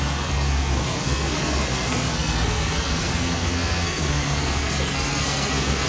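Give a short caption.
Downtown street traffic in the rain: a steady hiss of rain and wet road.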